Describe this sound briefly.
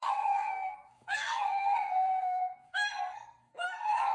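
A dog howling.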